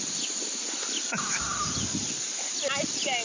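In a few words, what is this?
golf shot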